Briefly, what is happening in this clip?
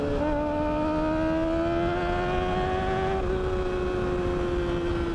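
Kawasaki ZX-4RR's 399 cc inline-four engine running at high revs while the bike is ridden hard. Its pitch climbs and drops repeatedly, stepping abruptly several times with gear changes and throttle, over steady wind rush on the microphone.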